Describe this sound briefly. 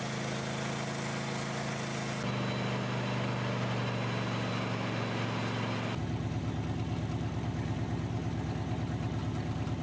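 Glider launch winch's engine running steadily.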